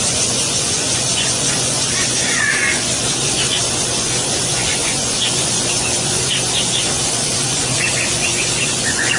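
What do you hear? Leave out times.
Weaver birds calling.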